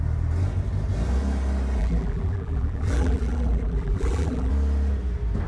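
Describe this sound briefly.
Tuned car engine running on a chassis dynamometer: a loud, steady deep rumble.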